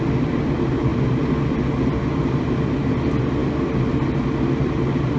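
Homemade laminar flow hood's blower fan running steadily: an even rush of air over a low, constant hum.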